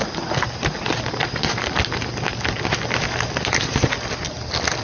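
Plastic zip-top bag crinkling faintly as it is pressed flat and sealed, with a few small clicks.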